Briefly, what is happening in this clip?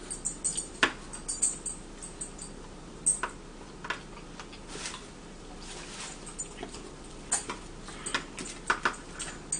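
Eating sounds: metal forks clicking and scraping in plastic takeout containers, with chewing, as a run of short scattered clicks that bunch together in two busier spells.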